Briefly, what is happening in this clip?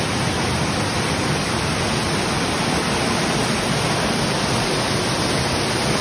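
Steady rushing of a waterfall inside a cave, slowly growing louder.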